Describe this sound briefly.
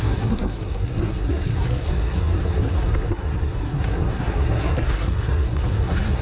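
Wind buffeting the microphone of a camera riding along on a moving bicycle.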